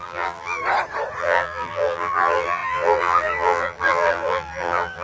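A harnessed team of Alaskan huskies barking and yipping in a continuous, overlapping chorus: the excited noise of sled dogs straining to be let go at the start line.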